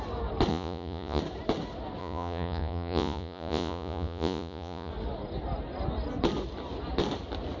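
Fireworks display: aerial shells bursting in an irregular series of sharp bangs, about a dozen in all, over a steady background of crowd chatter.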